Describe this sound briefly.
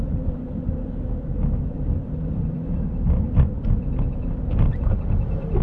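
Bicycle riding on city streets: a steady low road-and-wind rumble with a faint hum that drifts slowly up and down in pitch, and several sharp knocks.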